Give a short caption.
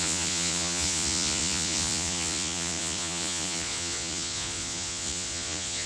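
Fish steaks deep-frying in a pan of hot oil: a steady sizzle with a few sharp pops.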